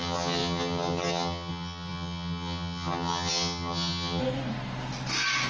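Scattered knocks and clinks of tableware and furniture being handled, with a single sharp thump about a third of half a second in as the loudest, and further clatters around one, three and a half and five and a half seconds in.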